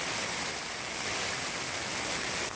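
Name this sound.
rain and wind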